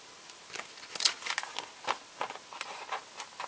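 Paper sticker sheet being handled: small crackles and crinkles as a sticker is peeled off its backing and pressed onto a planner page, a quick irregular run of clicks starting just under a second in.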